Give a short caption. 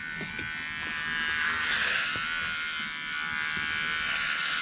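Cheap electric dog-grooming trimmer buzzing as it is run over the back of the head, cutting hair.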